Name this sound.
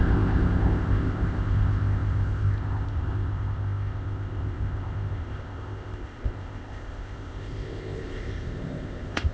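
road traffic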